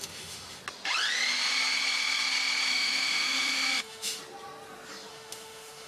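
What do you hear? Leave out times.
Electric mini chopper blending a yogurt smoothie.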